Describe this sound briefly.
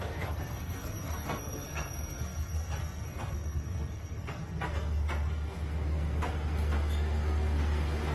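Passenger train carriages rolling past at very close range: a steady low rumble of steel wheels on rail, broken by irregular clacks over the rail joints.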